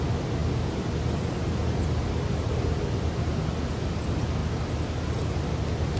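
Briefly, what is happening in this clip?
Steady outdoor background noise, a low rumble with a faint hiss, with no distinct event.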